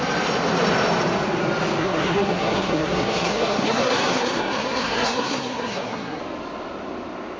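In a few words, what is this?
jet airliner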